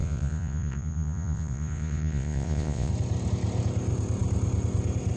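A small engine running steadily, an even low throb with no change in speed.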